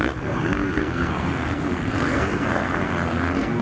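Several motocross bike engines revving hard and passing, their pitch rising and falling again and again as the riders work the throttle and shift.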